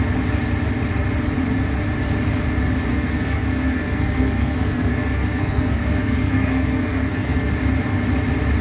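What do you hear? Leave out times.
Steady low machine hum with a few held tones.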